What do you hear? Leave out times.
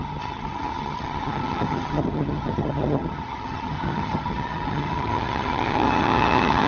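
Red Munich S-Bahn electric multiple unit pulling into the platform: wheels rumbling on the rails under a steady electric whine, growing louder as the train comes alongside.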